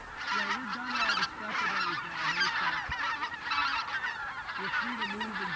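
A flock of geese honking in flight, many short high calls overlapping continuously.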